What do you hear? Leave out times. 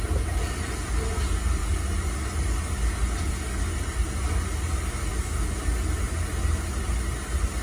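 Radiant floor heating system pushing water through red PEX tubing loops at the manifold while air is purged from the lines. It makes a steady low rumble and hum.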